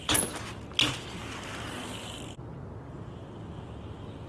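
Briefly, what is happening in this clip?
BMX bike jump landing on pavement.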